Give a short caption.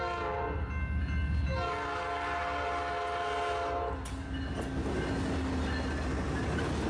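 Norfolk Southern diesel locomotive's air horn blowing the grade-crossing signal as it approaches: two long blasts, a short one, and a final long one, over the steady ringing of the crossing bell.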